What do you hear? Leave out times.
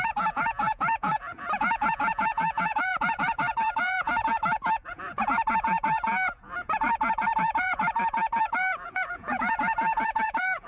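A large flock of geese honking overhead: a dense, continuous chorus of overlapping calls with only brief lulls.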